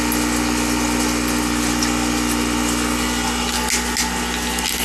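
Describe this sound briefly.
Aquarium pump running with a steady hum and a light wash of moving water.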